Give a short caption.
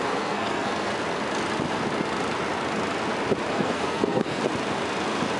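SM42 diesel-electric shunting locomotive running as it moves slowly with a rake of passenger coaches.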